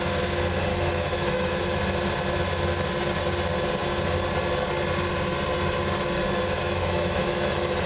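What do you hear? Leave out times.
Bobcat 2410 loader's engine and drivetrain running steadily at road speed, heard from inside the cab as a constant rumble with a steady whine.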